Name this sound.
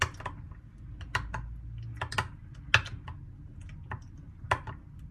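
clicks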